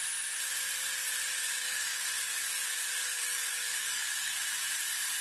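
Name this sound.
magnetic drill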